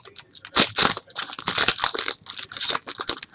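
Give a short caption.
Foil trading-card pack crinkling and being torn open by hand, with rapid irregular crackles and a few longer ripping stretches.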